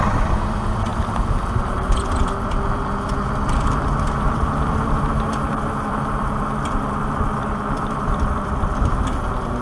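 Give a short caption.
Wind rush and tyre noise from a Black Tea Bonfire X electric motorcycle riding at around 30 km/h, under a faint electric motor whine whose pitch drifts up and down with speed.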